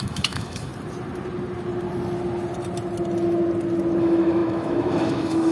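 A steady engine hum on one pitch, growing slowly louder over a few seconds, with a few faint clicks near the start.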